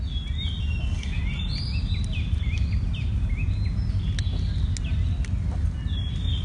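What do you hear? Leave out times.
Many small birds chirping all through over a steady low outdoor rumble.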